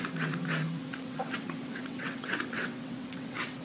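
Palette knife scraping and spreading oil paint on a paper test sheet: a run of faint, irregular scraping strokes as the paint is worked.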